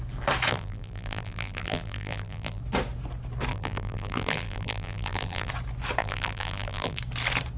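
A Topps Finest hobby box being opened and its foil packs pulled out and handled: a scattered run of cardboard and foil-wrapper crinkles, rustles and clicks, the sharpest snap about four seconds in.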